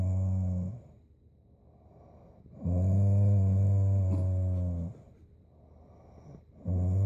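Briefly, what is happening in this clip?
A woman snoring in deep sleep.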